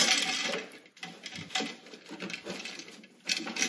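Gloved hands pushing stiff solid-copper house wires and a twist-on wire connector into a metal electrical box: irregular scraping and rustling of wire against the box, with small clicks, loudest in the first second.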